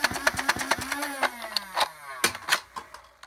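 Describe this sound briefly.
Modified Nerf Raven blaster firing a quick string of darts over the whine of its spinning motors, the whine falling away as they spin down. A few loud plastic clacks follow as the magazine is swapped. After a short lull the motor whine rises again as the blaster spins back up.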